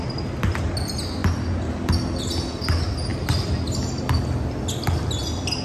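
A basketball dribbled on a hardwood gym floor, a run of sharp bounces at an uneven pace, with short high squeaks of sneakers on the court.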